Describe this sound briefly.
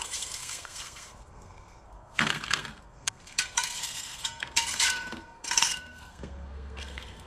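Metal spatula scraping and clinking against a perforated metal grill pan as grilled vegetables are pushed off onto plates: a run of short scrapes and clinks, some with a brief metallic ring.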